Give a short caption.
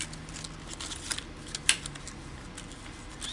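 A dollar bill being fed into a bus fare box.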